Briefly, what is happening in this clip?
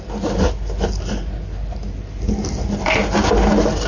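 Pet rat gnawing and chewing a hard, dry piece of food held in its paws, a faint, irregular run of small crunches and nibbles.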